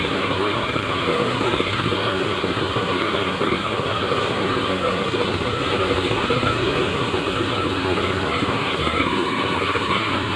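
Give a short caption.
Engine-driven corn sheller running steadily under load, its drum stripping kernels from the cobs as the kernels stream out of the chute.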